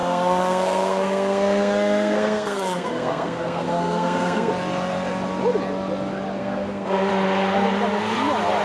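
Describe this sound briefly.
Rally car engine held at high revs.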